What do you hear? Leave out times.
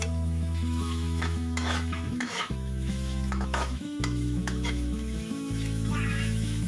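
Julienned carrots and ginger stir-frying in hot oil in a wok: a steady sizzle with repeated scrapes and clicks of the spatula turning them.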